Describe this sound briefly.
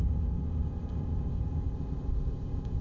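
Honda Grace Hybrid driving at speed: a steady low rumble of road and drivetrain noise.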